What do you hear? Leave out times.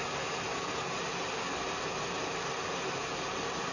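Defort DEK-317-F glass electric kettle heating water towards the boil, not yet boiling: a steady, even hiss.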